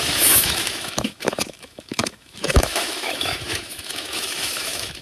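Plastic mailer bag rustling and crinkling as it is handled, broken by several sharp knocks in the middle, the loudest about halfway through.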